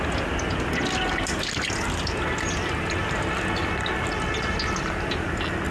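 Cooking oil pouring and dripping from a cut plastic pouch into a large, empty aluminium cooking pot. A cluster of crinkling clicks from the plastic pouch comes about one and a half seconds in, followed by scattered drips.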